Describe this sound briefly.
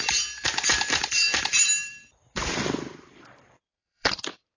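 Suppressed AR-15 rifles firing.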